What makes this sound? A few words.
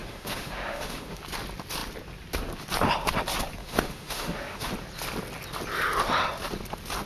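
footsteps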